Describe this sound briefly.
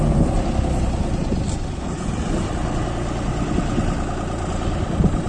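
Diesel engine of a John Deere 5530 tractor running a Dasmesh 912 tractor-mounted combine harvester, running steadily with the harvester's machinery turning.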